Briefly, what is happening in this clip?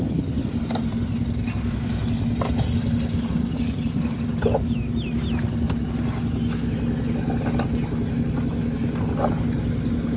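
Steady low hum of an idling vehicle engine, with a few short bird chirps and scattered soft crunches as Asian elephants chew fresh pumpkins.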